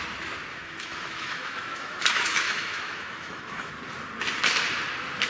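Ice hockey play: skate blades scraping across the ice, with sharp clacks of sticks and puck about one and a half seconds in and again around four and a half seconds in.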